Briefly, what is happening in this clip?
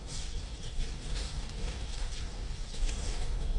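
Wind rumbling on the microphone.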